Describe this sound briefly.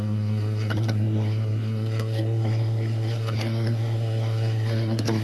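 Outboard motor driving a small fibreglass boat at speed, a steady engine hum with water splashing and slapping against the hull.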